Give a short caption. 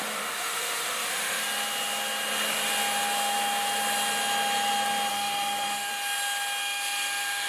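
John Deere 8650 four-wheel-drive tractor's 10.1-litre diesel engine running steadily under load as it pulls a no-till drill, with a steady whine over the engine note.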